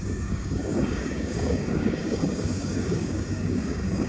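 Barge's diesel engines running hard under heavy throttle, a loud steady drone.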